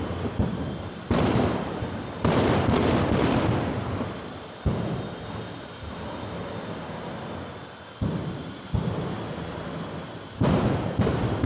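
Jet funny cars' afterburners going off with each throttle blip, loud cannon-like bangs as the injected kerosene ignites, over the jets' rumble. One bang comes about a second in and a quick run of them a second later; after a quieter spell of rumbling, another run of bangs starts about ten seconds in.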